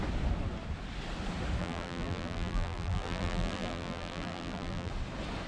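Wind buffeting the microphone: a steady, gusting low rumble with a broad rush on top.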